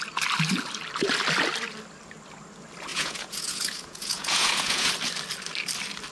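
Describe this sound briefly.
A hooked perch splashing and thrashing at the surface as it is pulled to the bank and lifted out by hand, with water sloshing and dripping in irregular bursts.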